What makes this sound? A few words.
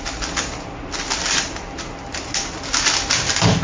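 Rubik's cube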